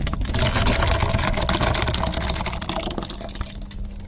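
Mashed watermelon juice and pulp pouring out of a hollowed watermelon and splashing into a large aluminium pot. The stream thins to a trickle of drips near the end.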